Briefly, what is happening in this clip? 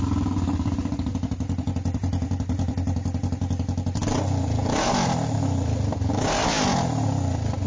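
Suzuki GS500 parallel-twin engine running on an open exhaust, blipped a few times and falling back to idle between revs. It gives a straight-pipe sound because the exhaust has no baffle mesh inside.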